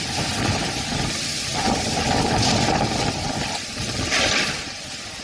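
Storm wind gusting with heavy rain pouring down, a rushing roar that swells and eases, dropping briefly about four and a half seconds in.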